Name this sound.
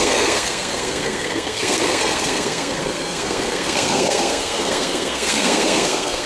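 waves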